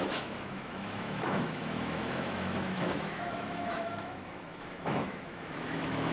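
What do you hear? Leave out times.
A few sharp knocks like car doors shutting.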